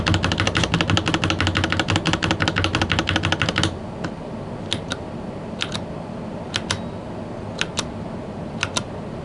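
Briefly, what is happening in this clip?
A key on a mechanical keyboard pressed over and over.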